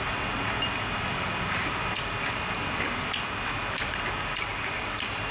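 Eating noodle soup: a series of sharp light clicks of chopsticks against a ceramic bowl, mixed with chewing, about one click every half second to second after the first two seconds, over a steady low hum.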